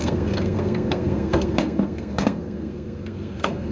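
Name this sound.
ratchet wrench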